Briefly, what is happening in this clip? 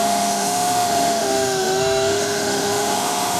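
Makita EM3400U two-stroke brushcutter running at full throttle while its trimmer head cuts grass.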